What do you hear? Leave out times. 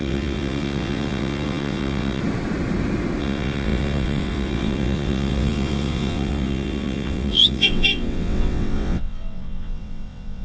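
Excavator's diesel engine running with a steady low drone while loading soil into a tipper truck.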